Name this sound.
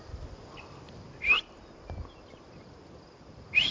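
whistle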